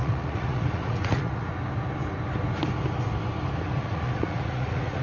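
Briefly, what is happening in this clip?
Steady low mechanical hum, with a few faint sharp clicks.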